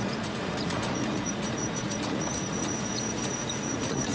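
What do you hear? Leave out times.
Photocopier running: a steady mechanical whir with a thin high whine, a low hum and frequent light clicks.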